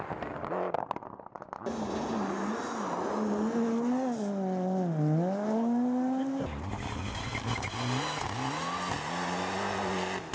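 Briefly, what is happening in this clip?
Rally cars passing at speed on a snowy gravel stage, one after another, their engines revving hard and dropping between gear changes. Several times the sound breaks off abruptly and the next car's engine begins.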